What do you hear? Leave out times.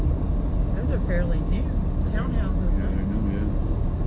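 Steady low rumble of a car driving along a road, tyre and engine noise with no change in speed.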